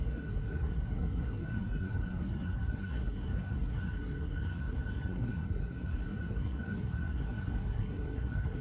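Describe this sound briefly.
Jet airliner's underwing turbofan engines and airflow heard from inside the cabin during final approach: a steady roar with a steady whine.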